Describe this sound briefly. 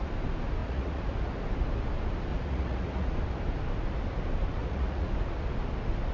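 A steady, even rushing noise, heaviest in the low end, with no tones or rhythm in it.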